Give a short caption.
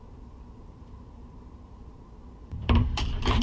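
Steady low hum of an electric space heater running in a small room.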